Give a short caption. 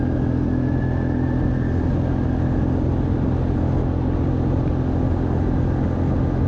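An ATV's engine running steadily under way on a dirt trail.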